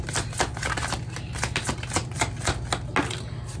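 Deck of tarot cards being shuffled by hand, the cards slapping together in a steady rhythm of about four a second that stops shortly before the end.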